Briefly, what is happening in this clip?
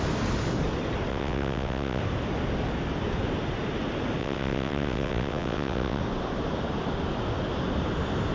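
Loud, steady rush of white water in a mountain headwater stream.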